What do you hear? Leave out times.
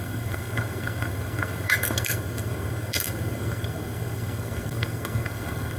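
Scattered soft clicks and taps of a clarinet's metal keys as fingers work over the keywork of one joint, coming in loose clusters, over a faint steady low hum.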